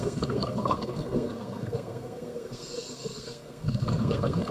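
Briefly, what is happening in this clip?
Scuba diver breathing through a regulator underwater.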